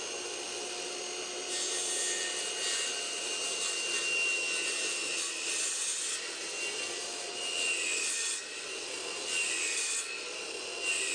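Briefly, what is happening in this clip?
Two circular saws, a 7¼-inch Ryobi and a Porter-Cable, running at the same time and making shallow depth cuts across clamped lumber: a steady motor whine under the hiss of the blades in the wood.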